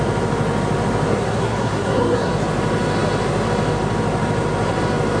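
Robin DR400 light aircraft's piston engine and propeller heard from inside the cabin, running steadily on final approach.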